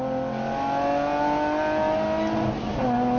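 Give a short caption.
BMW E30 rally car's engine heard from inside the cockpit at full stage pace, revving up and dropping sharply in pitch at each of several upshifts.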